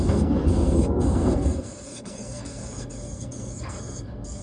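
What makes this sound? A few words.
spray paint can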